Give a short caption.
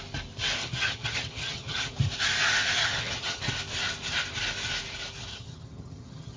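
Hands rubbing together, dusting off flour and dough.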